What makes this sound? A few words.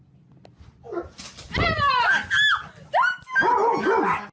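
vocal cries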